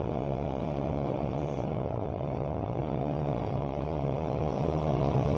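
Motor scooter riding at a steady road speed: its engine hums steadily under wind and road noise, getting slightly louder near the end.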